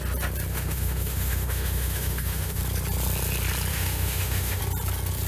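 Water from a garden hose spray gun jetting onto a car's side panels and wheel: a steady hiss of spray on the bodywork, over a steady low rumble.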